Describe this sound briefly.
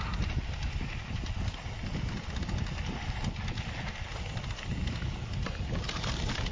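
Wind buffeting the microphone of a camera riding along on a mountain bike on a dirt trail, with the tyres on the trail and the bike rattling over bumps.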